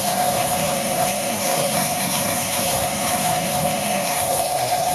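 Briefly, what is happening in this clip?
Polystyrene concrete block production line machinery running: a steady hum and two held whining tones under a loud hiss that does not change.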